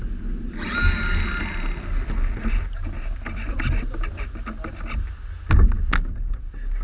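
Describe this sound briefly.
Water splashing and lapping against the hulls of a Mini40 radio-controlled model trimaran as it sails, heard from a camera mounted just above the water. Wind rumbles on the microphone throughout.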